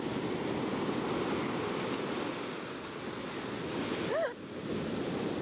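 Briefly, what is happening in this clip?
Ocean surf breaking and washing up a sandy beach: a loud, continuous rush of waves and foam.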